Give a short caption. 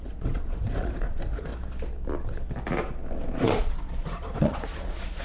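A sealed cardboard trading-card box being opened by hand: flaps scraping and tearing, cardboard rustling, with a few sharp knocks along the way.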